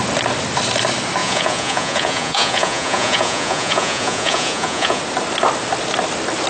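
Homemade balloon-piston Stirling engine running, its wire connecting rods and crank clicking about three times a second, with one louder click a little under two and a half seconds in.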